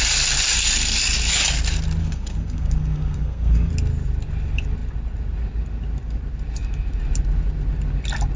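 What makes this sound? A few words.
plastic bag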